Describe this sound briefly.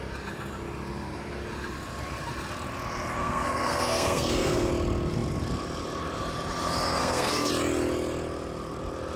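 Go-kart engines buzzing around a track.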